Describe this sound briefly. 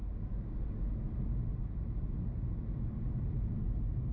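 Steady low rumble of a car driving on the road, tyre and engine noise.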